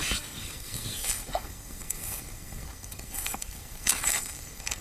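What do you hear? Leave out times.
Light scattered clicks and knocks from a baitcasting reel and rod being handled.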